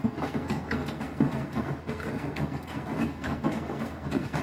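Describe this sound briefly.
Beko WTK104121W washing machine drum turning a wet, sudsy load in the main wash: the motor runs while water sloshes and clothes tumble.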